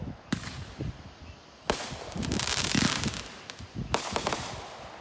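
Consumer aerial fireworks going off: three sharp bangs, about a second and a half to two seconds apart, each followed by a second or so of crackling as the shells burst.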